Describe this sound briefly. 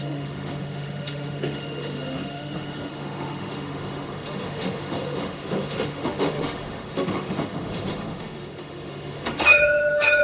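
Tram running with a steady electrical hum and light clicks from the wheels and rails.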